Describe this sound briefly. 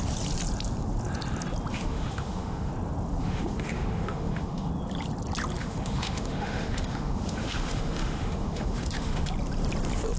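Low steady rumble and trickle of a small stream, with scattered faint clicks and taps throughout.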